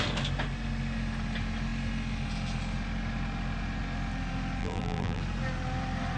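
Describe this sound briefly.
A tractor engine runs steadily under load.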